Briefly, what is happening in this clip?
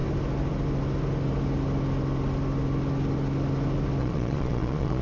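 Helicopter engine and rotor running steadily, a loud constant low drone that does not change.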